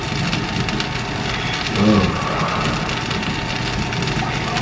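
Steady, even sizzling hiss of a hot frying pan on the stove, with a short faint voice about two seconds in.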